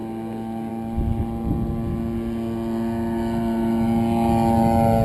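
Radio-controlled model airplane's engine droning at a steady pitch, growing steadily louder and rising slightly in pitch near the end. Wind buffets the microphone about a second in.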